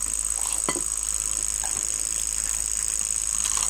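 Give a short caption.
Handheld milk frother running steadily, whisking a glass of sweetened iced coffee.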